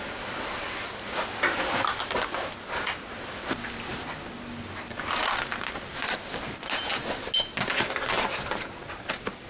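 Small objects being handled: faint rustling and crinkling broken by a scatter of sharp little clicks, the loudest bunched about four and a half to seven and a half seconds in.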